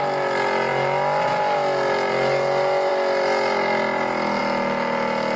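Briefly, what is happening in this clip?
A supercharged pickup truck engine revving hard during a burnout, spinning the rear tyre into smoke. It climbs and falls back over and over, with stretches held at high revs.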